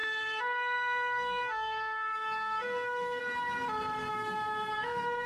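Two-tone fire engine siren, alternating between a high and a low note about once a second.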